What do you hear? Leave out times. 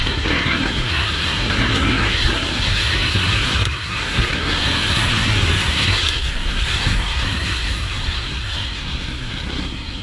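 Motocross bike engine revving hard and easing off again and again as the rider races around the track, heard from a helmet camera with wind rush and the odd sharp knock.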